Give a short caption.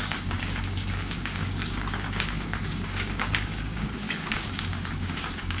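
Light rain: scattered drops ticking irregularly, over a low steady rumble.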